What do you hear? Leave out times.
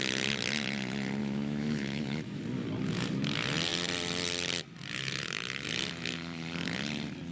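Several racing quad (ATV) engines revving hard as the quads pass, overlapping one another, their pitch climbing and dropping over and over as the riders open and close the throttle.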